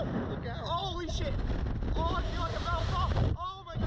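Wind rushing over the ride-mounted camera's microphone as the slingshot capsule swings through the air, with the riders' shouts and whoops over it. The wind noise drops out briefly near the end.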